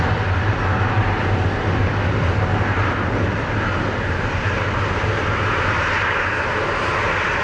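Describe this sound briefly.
Air Canada Boeing 777's twin GE90 turbofans running at high thrust as the jet rolls away down the runway on its takeoff run: a loud, steady jet engine noise whose deep low rumble eases off slightly as it moves away.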